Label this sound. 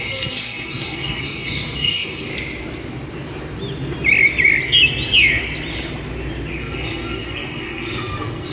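bird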